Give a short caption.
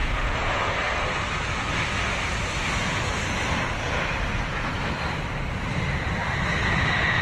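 Boeing 737-800 jet with CFM56-7B24 engines landing: a steady jet rumble as it comes in and touches down, under gusty wind rumble on the microphone.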